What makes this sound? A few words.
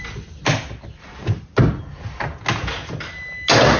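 plastic parts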